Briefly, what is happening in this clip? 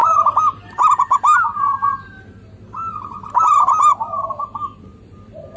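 Zebra dove (perkutut) cooing.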